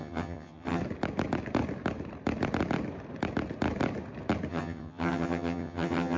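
Fireworks display going off: a dense, rapid crackle of bangs and pops, many a second, from low-bursting shells and rising comets.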